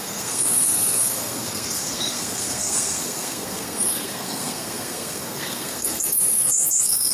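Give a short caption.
Birds chirping in short, scattered calls over a steady outdoor background.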